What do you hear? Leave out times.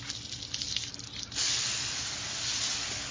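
Water from a garden hose's pistol-grip spray nozzle spattering in short, irregular splashes.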